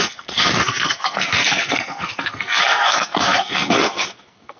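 Crumpled wrapping rustling and crinkling as a ceramic soup bowl is unwrapped by hand, stopping about four seconds in.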